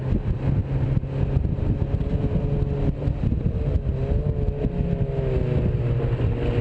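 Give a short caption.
Sports car's engine heard from the open cockpit under load, its pitch rising and falling as the car accelerates and eases off, over steady wind and road noise.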